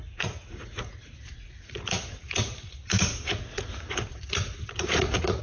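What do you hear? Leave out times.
Small steel helical pinion gears of a helical limited slip differential clicking and clinking against one another and the differential case as they are worked loose by hand.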